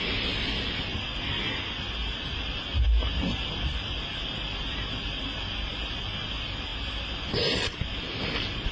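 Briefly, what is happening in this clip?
Wet mouth sounds from a tongue and lips.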